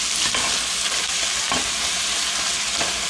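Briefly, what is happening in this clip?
Onions, bell pepper, celery and garlic sizzling in a stainless steel pot while a wooden spoon stirs and scrapes them, with a few short knocks of the spoon against the pot.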